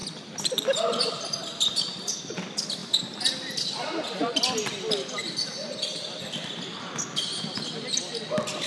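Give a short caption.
Basketball dribbling and bouncing on a hardwood gym floor during play, with many sharp bounces and short squeaks, amid indistinct voices of players.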